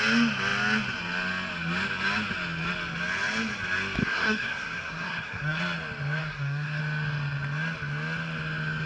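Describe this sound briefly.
Snowmobile engine running hard through deep powder snow, its pitch rising and falling as the throttle is worked, over a steady high whine.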